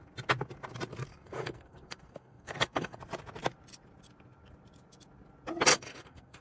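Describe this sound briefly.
Hand screwdriver work on small machine screws in a metal panel frame: irregular clicks, scrapes and metallic clinks as screws are turned out and small steel parts are set down.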